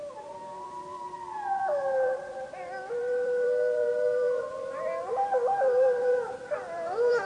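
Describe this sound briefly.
Several wolves howling together in a chorus: long, overlapping howls that step and slide in pitch.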